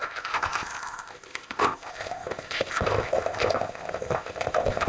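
Bicycle rattling as it rolls over a bumpy dirt path, with irregular metallic clicks and clinks.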